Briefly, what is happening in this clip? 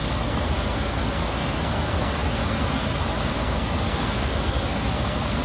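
Ultralight aircraft's propeller engine running steadily with rushing airflow, heard from inside the cockpit on final approach to landing.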